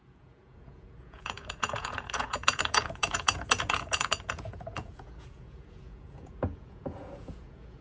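Ice cubes clinking against a glass mug as a milky drink is stirred with a plastic straw: a quick run of clicks for about three seconds, then a single click and a short rattle near the end.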